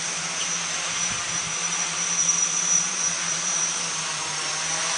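Large electric tricopter in flight: three DT750 brushless motors turning 10x4.7 props, a steady low hum with a thin high whine above it.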